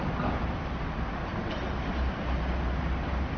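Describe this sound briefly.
Diesel freight locomotives running as they haul a train of covered hoppers slowly past, a steady low engine rumble mixed with steel wheels on the rails.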